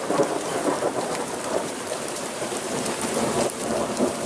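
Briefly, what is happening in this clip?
Steady rain falling.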